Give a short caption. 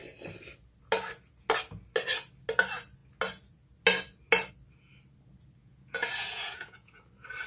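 Metal spoon clinking and scraping against an aluminium pot as it scoops up soup.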